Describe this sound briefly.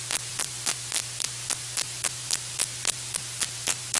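Steady electrical hum and static from the blank, unrecorded end of an old videotape.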